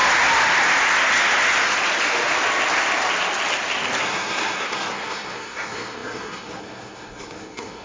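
Audience applauding, loud at first and gradually dying away.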